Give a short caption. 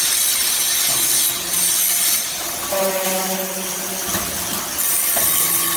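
Hydraulic metal-chip briquetting machine running: the chip conveyor carries metal turnings with a steady metallic scraping and hiss, over the hum of the hydraulic power unit, which changes pitch a few times.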